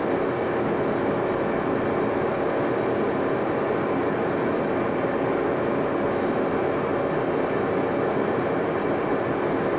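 Axelson metal lathe running under power: a steady mechanical hum with a stack of gear tones that does not change.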